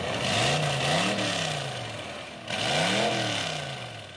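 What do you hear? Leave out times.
Rat rod engine revved in repeated blips, its pitch rising and falling, with loud rushes of exhaust noise at the peaks; it is being revved to throw exhaust flames.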